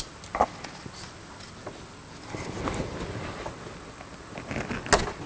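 Gloved hands working the fuel filter's line fittings: a few faint clicks and knocks with some rustling, the loudest click near the end.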